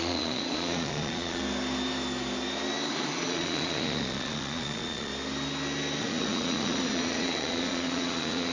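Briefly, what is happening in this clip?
Kenmore canister vacuum with its electric power nozzle running on carpet, a steady motor whine that wavers slightly in pitch.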